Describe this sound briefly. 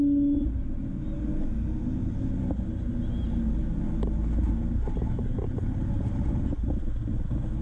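Steady low rumble of a vehicle driving along a highway, with road and engine noise.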